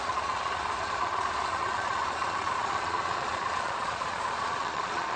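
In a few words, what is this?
motorcycle engine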